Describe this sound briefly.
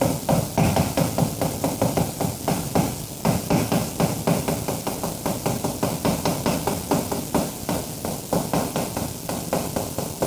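Chalk writing on a blackboard: a fast, irregular run of faint taps and strokes as characters are written.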